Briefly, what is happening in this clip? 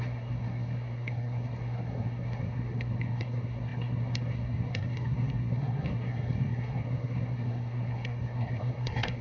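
A steady low hum, with scattered faint clicks and taps as small metal parts of a butane lighter are handled and worked with a small screwdriver.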